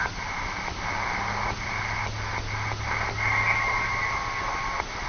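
Receiver static from a CB radio converted to the 80-metre ham band, heard through its speaker as it is stepped through channels. The hiss is cut by a short gap at each click of the channel selector, and a faint steady whistle comes in for a moment near the middle.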